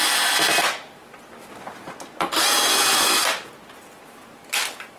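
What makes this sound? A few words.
electric screwdriver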